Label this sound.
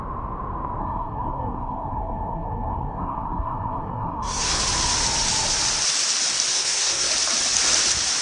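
waterfall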